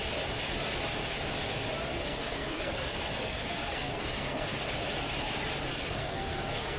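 Hot oil in a deep fryer sizzling and crackling steadily as whole catfish fry.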